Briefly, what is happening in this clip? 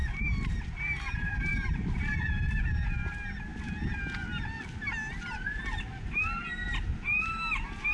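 Many birds calling over one another with short rising-and-falling cries.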